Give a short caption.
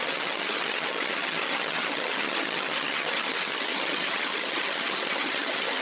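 Mountain creek rushing steadily over a small cascade.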